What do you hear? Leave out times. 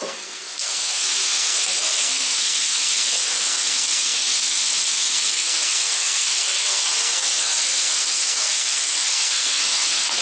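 Air-powered spray gun hissing steadily as it sprays primer onto the car's trunk panels, with a brief break.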